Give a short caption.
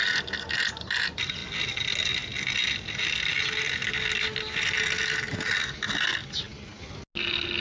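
Toy vehicles with plastic wheels pushed by hand over gritty concrete and loose soil, the wheels scraping and rattling on the grit.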